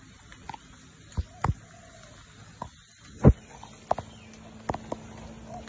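Handling noise on a phone's microphone as a long-tailed macaque grabs and knocks the phone about: a series of sharp knocks and thumps, the loudest about three seconds in.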